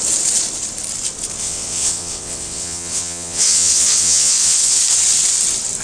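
Hand pruning saw cutting through a Japanese maple branch for about two seconds, starting a little before halfway, amid rustling of leaves and twigs as the branches are handled. A single sharp click near the end.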